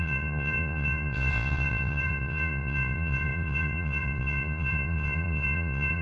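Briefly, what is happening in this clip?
Railroad grade-crossing bell ringing in quick, steady strikes.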